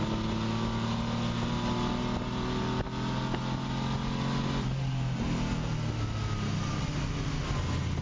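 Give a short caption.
Pontiac Fiero race car's engine heard from inside the cockpit, running hard at racing speed with road and wind noise.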